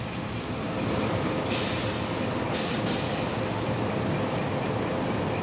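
Coach buses idling at a stop, with two short hisses of compressed air from the buses' air system about one and two seconds in.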